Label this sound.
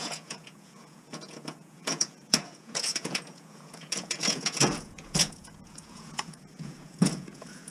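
scrap metal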